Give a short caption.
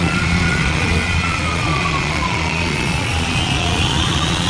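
Jet engine of the AfterShock jet fire truck running.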